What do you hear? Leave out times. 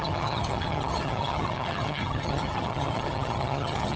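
Heavy diesel earthmoving machinery running steadily under load, a constant low engine drone with scattered high metallic squeaks and clanks.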